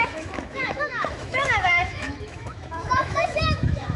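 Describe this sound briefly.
Young schoolchildren shouting and shrieking during a ball game, their high voices rising and falling in pitch.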